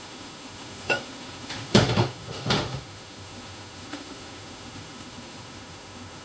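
Covered pot of chicken in tomato sauce cooking with a low, steady sizzle. A few knocks and clatters come about one to three seconds in, the loudest a cluster around two seconds.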